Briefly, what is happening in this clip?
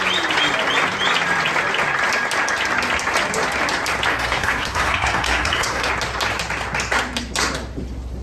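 A crowd applauding.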